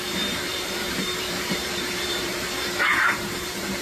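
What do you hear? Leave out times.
Electric hand mixer running steadily, its beaters whipping the white divinity candy mixture in a glass bowl. A small dog yips a few times over the motor.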